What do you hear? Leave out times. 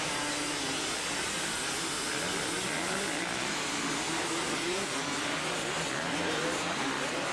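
Several motocross dirt bikes racing, their two-stroke engines revving up and down with the throttle as they pass and jump, one rider on a Kawasaki KX250.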